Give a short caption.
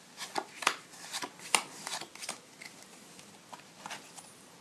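Playing cards being handled: quick snaps, flicks and light slaps of card stock as cards are fanned, picked up and laid down in piles.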